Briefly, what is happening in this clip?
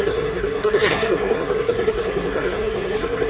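A steady engine hum at one low, even pitch.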